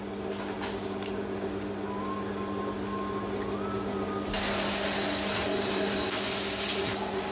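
A steady low machine hum, with a faint hiss joining about halfway through. One or two faint metal clicks come from a ring spanner on the starter motor's bolts.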